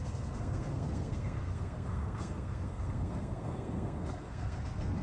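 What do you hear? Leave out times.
Ninebot Z10 electric unicycle ride: a steady low rumble of wind buffeting the camera microphone and tyre noise on pavement.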